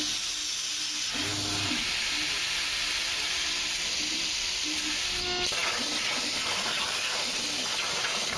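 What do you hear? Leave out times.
CNC plasma cutting torch hissing steadily with its jet of compressed air.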